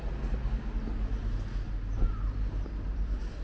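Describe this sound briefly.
Steady low rumble of wind on a walking camera's microphone.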